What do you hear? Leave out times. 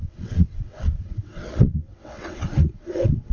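Typing on a computer keyboard: irregular clicks and scraping.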